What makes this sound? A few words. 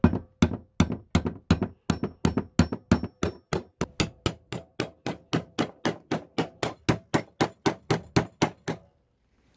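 hammer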